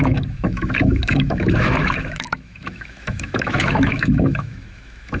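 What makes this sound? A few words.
wind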